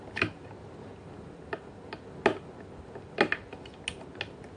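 Small metal clicks and ticks at irregular spacing, about nine of them, as circlip pliers spread a circlip and work it over the centre shaft of a Rotax 503 recoil pull-starter.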